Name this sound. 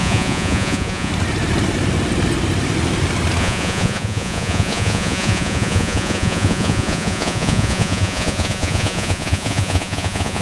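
motorcycles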